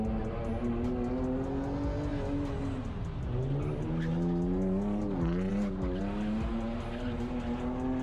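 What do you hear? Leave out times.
Car engine revving hard at high rpm while its rear tyres spin and squeal in a burnout.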